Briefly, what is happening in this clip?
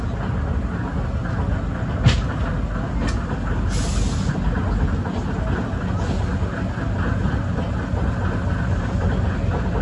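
Small narrow-gauge diesel locomotive running slowly as it draws up alongside, its engine a steady low rumble.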